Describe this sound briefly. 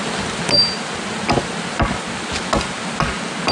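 Axe chopping into a wooden pole.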